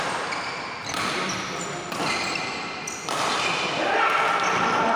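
Badminton rally: rackets striking the shuttlecock about once a second, each hit a sharp crack.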